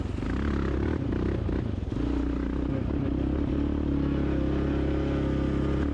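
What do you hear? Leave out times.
Dirt bike engine running at a fairly steady speed.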